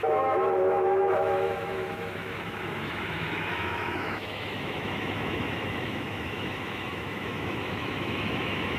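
A New South Wales 38 class Pacific steam locomotive sounds its whistle, a chord held for about a second and a half, then a steady rush of steam as it starts its express train away.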